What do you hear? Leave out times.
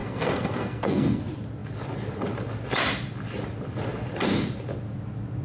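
Sharp snaps and thumps of karate kata techniques, the gi and bare feet striking on a wooden floor in an echoing hall.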